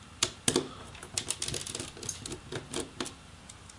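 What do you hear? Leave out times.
Small screwdriver and tiny screws clicking and tapping as the screws holding a laptop LCD panel in its lid are taken out: scattered light clicks with a few quick runs of ticks.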